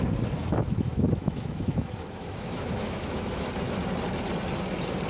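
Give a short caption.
A tractor running and driving a 2009 New Holland BR7090 round baler, which clatters and squeals as it turns.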